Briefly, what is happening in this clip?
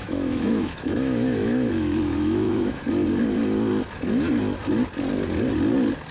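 GasGas dirt bike engine revving up and down as the rider works the throttle on and off.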